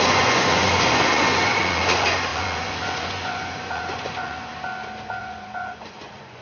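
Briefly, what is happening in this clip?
A Kanto Railway KiHa 2400-class diesel railcar passes over the crossing.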